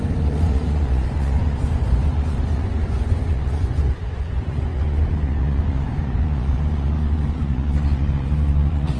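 Idling truck engine: a steady low rumble with a faint even hum.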